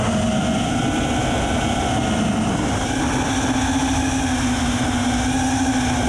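ImpulseRC Apex 5-inch FPV quadcopter's four iFlight XING 2207 1800KV brushless motors and propellers whining steadily in fast flight, with wind rush on the onboard camera's microphone. The pitch climbs near the end as the throttle goes up.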